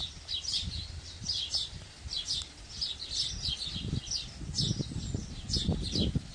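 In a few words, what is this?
birds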